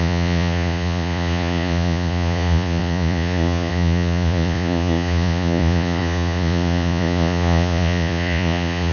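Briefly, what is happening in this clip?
Self-serve car-wash pressure washer running: a steady low pump hum under the even hiss of the high-pressure wand spraying water.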